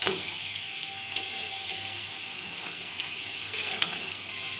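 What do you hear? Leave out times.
Cut potatoes and eggplant dry-frying without oil in a metal pan, hissing steadily as a metal spatula stirs and scrapes them, with frequent clicks and knocks of the spatula on the pan.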